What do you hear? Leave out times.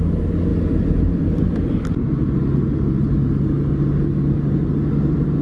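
Car engine and tyre noise heard from inside the cabin while driving: a steady low drone.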